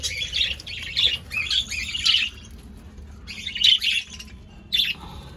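Budgerigar chick squawking in about five short, harsh bursts with gaps between them, the distress calls of a young budgie being caught by hand.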